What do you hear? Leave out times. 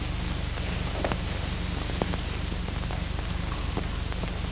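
Steady hiss and low hum of an old film soundtrack.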